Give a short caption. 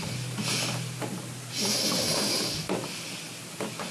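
A person breathing close to the microphone.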